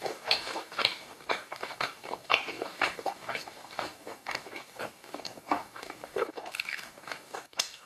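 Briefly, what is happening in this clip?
Close-miked mouth chewing of soft spicy food.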